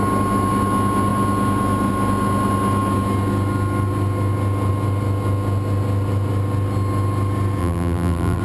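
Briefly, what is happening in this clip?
Helicopter engine and main rotor running in flight, heard from inside the cabin: a loud, steady low drone with a constant higher whine over it.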